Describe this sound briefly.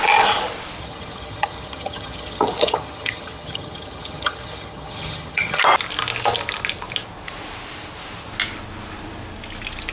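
Broth dripping and utensils clinking against a pot and dishes as noodles and crab shell pieces are lifted out and served, in scattered short clicks.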